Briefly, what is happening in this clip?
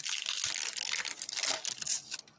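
Foil wrapper of a Donruss football card pack being torn open and crinkled by hand.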